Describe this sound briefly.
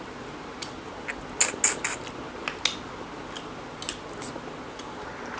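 Two people eating rice and chicken curry by hand: chewing, lip smacks and fingers working the rice on plates.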